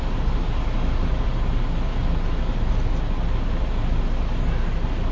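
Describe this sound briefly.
Semi-truck's diesel engine idling steadily, a low even rumble.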